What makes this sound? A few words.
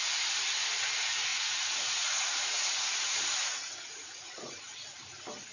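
sizzling water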